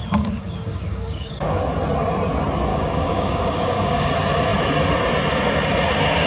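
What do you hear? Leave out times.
Airbus A320 jet engines running as the airliner taxis.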